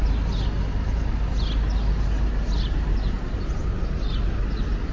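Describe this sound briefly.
Busy city street ambience.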